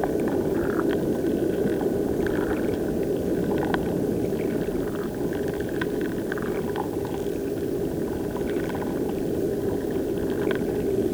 Royal National Park, NSW, Australia - (Spring) Rock Pool Near Little Marley Beach
Periwinkles and other creatures making delicate, quiet sounds in this rockpool, the roar of the ocean can be heard in the background. About 90 seconds in you hear a helicopter fly over. Not even the creatures in the rock pool are immune to the dense air traffic of the Royal National Park.
Two JrF hydrophones (d-series) into a Tascam DR-680.